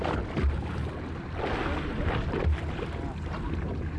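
Small fishing boat at sea: a steady low rumble under two pairs of sharp knocks on the hull, with a brief wash of water-like hiss between them.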